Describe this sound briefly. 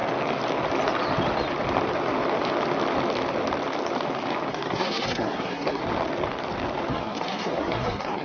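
Water poured from a bucket onto a gelcoated fibreglass boat roof, running across it and down a round roof drain.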